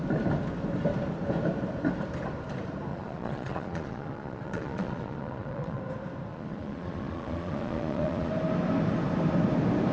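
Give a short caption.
Electric articulated trams running on street tracks.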